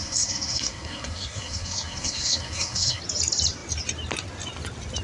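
Small birds twittering with many short, high-pitched chirps, and a single sharp click about four seconds in.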